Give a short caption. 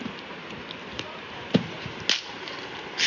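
Soft rustling of bedding and a plush toy being handled and pushed against a sleeping person, with scattered small clicks and a few short hissy rustles.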